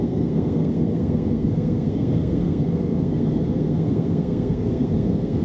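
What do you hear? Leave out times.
Airbus A320 engine and airflow noise heard inside the passenger cabin as the jet climbs out after take-off: a low, steady rumble that does not change, with a faint constant hum in it.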